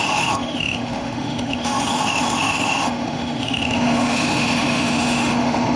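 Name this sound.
belt sander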